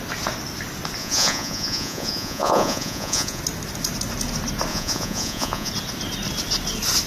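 Shiba Inu puppies nosing and pawing through a fleece snuffle mat: faint scattered rustling and small clicks, with one louder short sound about two seconds in.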